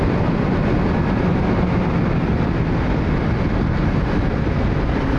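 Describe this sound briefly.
Motorcycle under way at speed: a steady roar of wind over the handlebar-mounted microphone, with a Yamaha sportbike's inline-four engine running underneath.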